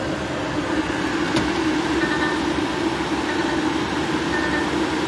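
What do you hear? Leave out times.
Truck engine running steadily at low speed, heard from inside the cab.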